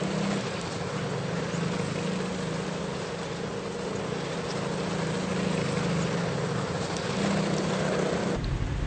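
A steady low mechanical hum with a few faint ticks over it; about eight and a half seconds in it cuts off abruptly, leaving a low rumble.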